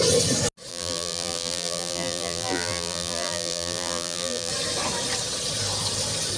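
Onion and tomato masala with a little added water simmering and sizzling in a metal pot over a wood fire: a steady, even hiss.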